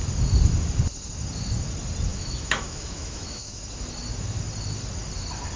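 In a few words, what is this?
insect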